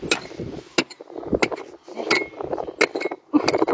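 A short-handled pick striking hard, stony ground in a steady rhythm, about six blows roughly two-thirds of a second apart, each a sharp clink of metal on stone, with loose earth and gravel rattling between blows.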